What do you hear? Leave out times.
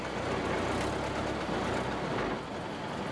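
A boat's engine running steadily under way, with wind and water noise.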